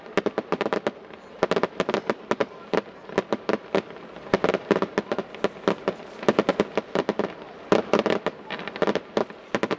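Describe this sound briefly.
Fireworks display: a rapid, dense run of bangs and cracks from aerial shells bursting, coming in clusters with brief lulls between them.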